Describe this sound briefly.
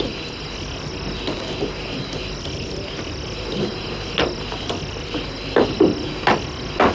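Crickets chirring in a steady night chorus, with a few scattered knocks and taps.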